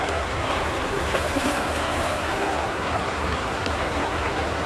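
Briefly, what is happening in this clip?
River water flowing steadily with an even rushing hiss, broken by a few faint ticks and scuffs.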